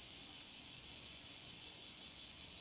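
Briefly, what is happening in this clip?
Summer cicadas droning in a loud, steady, high-pitched chorus.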